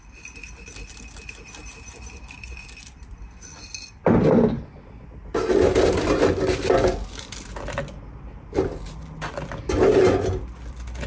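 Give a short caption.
Dishes and utensils being handled on a kitchen counter: several sharp clinks and knocks.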